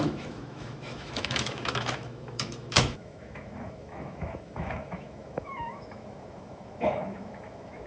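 A run of sharp clicks and knocks, then a cat meows once, briefly, about five and a half seconds in.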